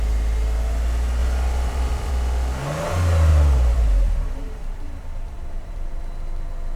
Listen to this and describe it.
Sound effects > Vehicles
VEHCar-Tascam DR05 Recorder Toyota Highlander, Revving Nicholas Judy TDC
A Toyota Highlander revving.
car, rev, Tascam-brand, Tascam-DR-05, Tascam-DR05, toyota-highlander